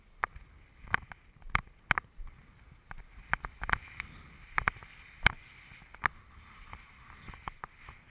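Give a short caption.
Wind blowing across the microphone on an open slope.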